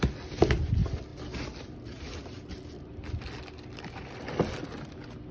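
Plastic packaging and a foil-lined insulated box liner rustling and crinkling as hands rummage through a meal-kit box, with a few sharp knocks in the first second.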